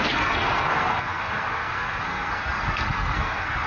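Handling noise from shopping bags and purchases being unloaded: a loud, even rustle that stops abruptly about a second in, a sharp click just after the start, and another click near three seconds.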